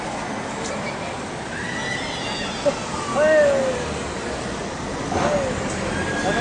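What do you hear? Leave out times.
Street traffic.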